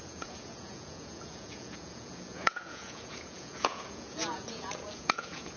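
Pickleball paddles hitting a plastic ball during a rally: sharp pops, one at the start and three more about a second apart in the second half. A steady high insect chirring runs underneath.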